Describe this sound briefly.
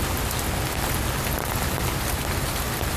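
Raindrops falling on foliage.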